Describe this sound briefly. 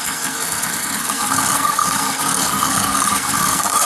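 Mydata pick-and-place machine running, a steady mechanical whirr with a constant high tone and fast, fine rattling clicks.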